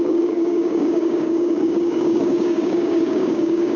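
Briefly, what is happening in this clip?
Steady running noise of a vehicle on the move: road and wind noise with a constant hum, picked up by a camera mounted on the vehicle.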